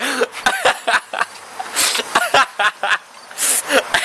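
A man laughing loudly in short bursts, without words.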